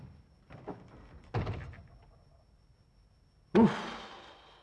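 A wooden door bumps and thuds shut in a few knocks. Then, about three and a half seconds in, a doorbell rings loudly and its ring dies away.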